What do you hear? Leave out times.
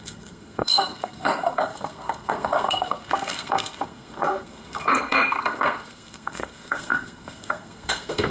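Glass jars clinking and knocking on a countertop, mixed with rustling packaging, as ground spice and fresh herbs are put into jars: a run of light clatter with many short knocks.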